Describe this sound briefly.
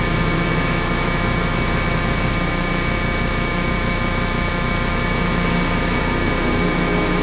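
Steady electrical hum holding a fixed set of tones at an unchanging level.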